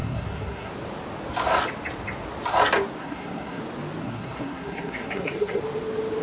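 Two short scrapes of wood on wood, about a second apart, as a hand works the tapered wooden wedge in a tusk tenon joint of the lathe's frame.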